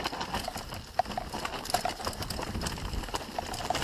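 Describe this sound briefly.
Canyon Strive enduro mountain bike riding down a rocky dirt singletrack, heard on a GoPro: tyres rumbling over dirt and stones, with frequent clicks and rattles from the bike and wind on the microphone.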